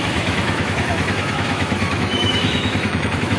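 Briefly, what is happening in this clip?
Busy street and crowd noise: a steady din of motor traffic and people, with a few short high-pitched tones.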